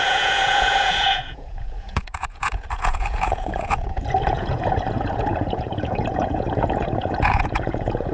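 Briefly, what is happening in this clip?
A scuba diver's breathing regulator underwater.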